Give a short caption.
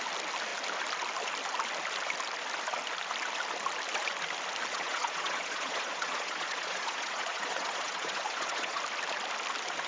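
Creek water flowing steadily: an even rush with many small splashes throughout.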